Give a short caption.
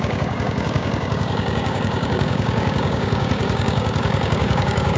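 Power tiller's single-cylinder diesel engine running steadily at working speed while the walking tractor churns through wet paddy mud.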